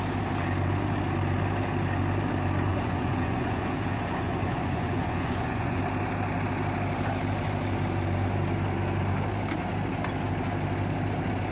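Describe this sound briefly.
JCB 3DX backhoe loader's diesel engine running steadily as the backhoe digs and loads soil, with a few faint knocks.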